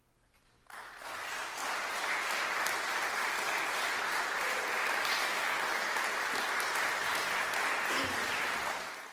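Audience applause in a concert hall. It starts about half a second in after a short hush and cuts off abruptly near the end.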